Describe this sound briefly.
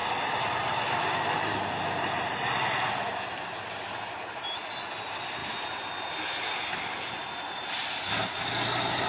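Tatra 815 6x6 trial truck's diesel engine working under load off-road. The engine speed changes in steps.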